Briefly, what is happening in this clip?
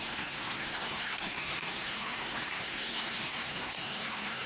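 A dense shoal of Nile tilapia feeding at a pond's surface: a steady watery splashing hiss dotted with small irregular splashes and pops as the fish break the surface.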